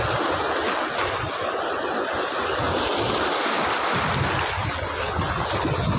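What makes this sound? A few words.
ocean waves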